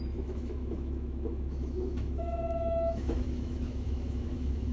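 A KiHa 40 8000-series diesel railcar's replacement Komatsu diesel engine idling steadily while the car stands still, as a low hum. About two and a half seconds in, a short beep sounds, followed by a click.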